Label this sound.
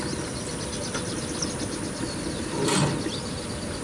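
outdoor ambience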